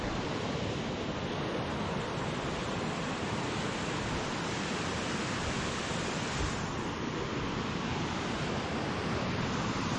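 Flowing stream water rushing in a steady, loud, even noise.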